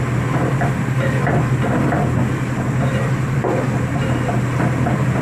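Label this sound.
spatula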